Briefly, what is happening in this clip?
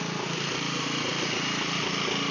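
Small gasoline engine of a 1989 Troy-Bilt Pony rear-tine rototiller running steadily under load as the tines churn through garden soil.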